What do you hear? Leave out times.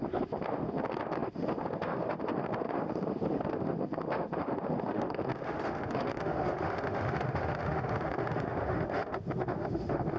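Steady wind noise buffeting the microphone over the even running of a boat's engine.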